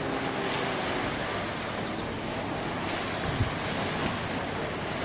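Sea washing against the shore in a steady wash of surf noise, with a little wind.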